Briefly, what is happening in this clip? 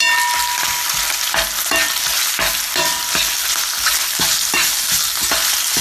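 Canned tuna and chopped red onion frying in a stainless steel pan, sizzling, while a utensil stirs and scrapes against the metal with frequent clicks and knocks.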